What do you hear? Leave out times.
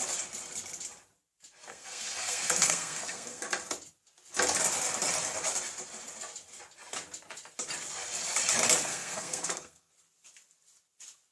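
Hand-worked wooden rifling bench: the carriage with its spiral guide drum is pushed and pulled along the rails, drawing the rifling cutter through the steel rifle barrel. Each stroke makes a long scraping hiss.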